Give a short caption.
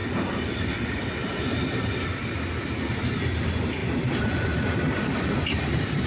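Container wagons of an intermodal freight train rolling steadily past at speed, a continuous rumble of wheels on the rails.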